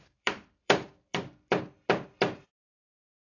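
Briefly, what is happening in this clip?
About eight sharp knocks in quick succession.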